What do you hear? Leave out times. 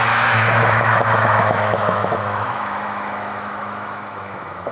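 Car with a turbocharged Mitsubishi 4G54B four-cylinder driving hard past.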